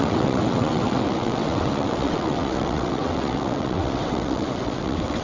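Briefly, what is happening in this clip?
Sea waves and surf washing steadily, with wind rumbling on the microphone.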